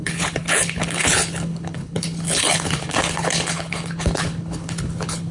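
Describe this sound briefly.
A Panini sticker packet is torn open by hand and crinkled as the stickers are pulled out.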